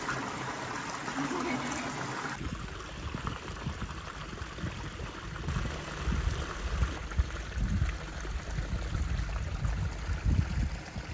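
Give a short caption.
Water running and trickling in a small rocky stream.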